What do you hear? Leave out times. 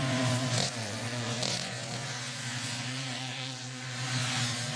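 Motocross bike engine revving hard up close, its pitch wavering.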